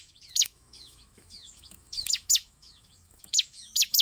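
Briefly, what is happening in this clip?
Bar-winged prinia (ciblek) calling: sharp, high chirps in quick bursts of a few notes at a time.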